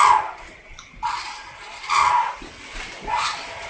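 Black felt-tip marker drawing on a paper template: four short strokes about a second apart.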